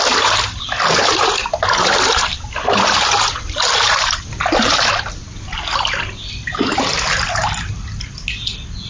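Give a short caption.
A person wading through floodwater, each stride making a sloshing splash.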